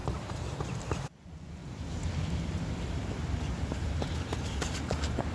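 Runners' footsteps on snow-covered grass: sharp footfalls passing close, a few near the start and then a quicker run of about three a second near the end, over a low steady rumble. The sound cuts out briefly about a second in.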